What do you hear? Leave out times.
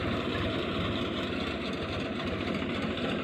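Swaraj tractor's diesel engine running steadily as the machine cuts through a standing sorghum crop.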